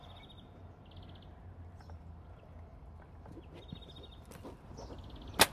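A tranquilliser dart rifle fires once near the end, a single sharp crack, as the rhino bull is darted. Before it there is only a low outdoor background with short high chirping trills now and then.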